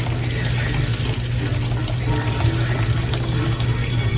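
Flour-coated chicken pieces frying in a skillet of oil: a steady sizzle, with a steady low hum underneath.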